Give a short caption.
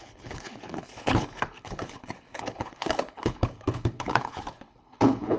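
Trading-card boxes and packs being handled and opened on a table.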